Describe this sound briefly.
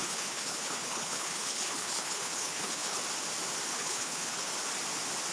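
Shallow river rushing over boulders and small rapids: a steady, unbroken sound of running water.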